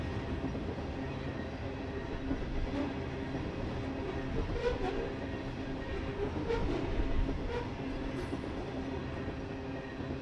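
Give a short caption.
Freight train of covered hopper cars rolling past: steel wheels clattering on the rail under a steady metallic whine.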